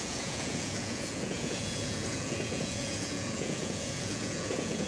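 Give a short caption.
Cars of a long intermodal freight train, well cars and flatcars loaded with containers and trailers, rolling past close by. Steel wheels run on the rail with a steady, loud rumble and clatter, and a thin squeal runs throughout.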